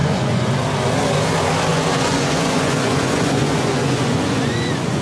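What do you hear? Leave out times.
A field of dirt-track modified race cars with V8 engines running at low speed.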